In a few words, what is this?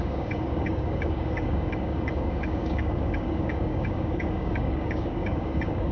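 turn signal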